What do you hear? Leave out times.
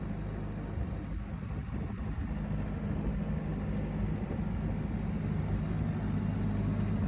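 2015 Case 650L crawler dozer's diesel engine idling steadily.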